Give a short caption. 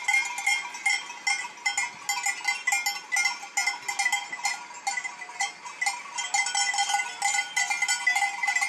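Many goat bells clanking and ringing continuously and irregularly as a herd of goats moves along.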